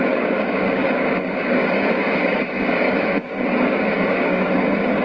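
Shortwave AM reception on 6070 kHz through a communications receiver's speaker: a steady rush of static and noise, dipping briefly a few times with fading.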